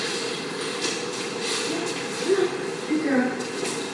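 A woman's voice speaking briefly and softly, too faint for words to carry, with a few light rustles.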